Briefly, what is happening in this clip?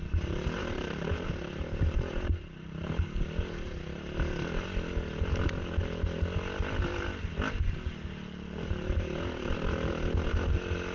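Dirt bike engine running hard along a trail, its revs rising and falling again and again as the rider works the throttle. Frequent short low thumps and knocks run through it.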